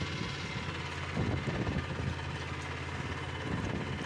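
A small engine aboard a fishing boat running steadily at idle, with water splashing as a net is worked through it.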